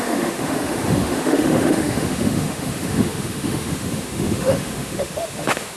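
Snow shovel blade scraping steadily over packed snow and ice as it is dragged along carrying two small children. Footsteps crunch alongside it.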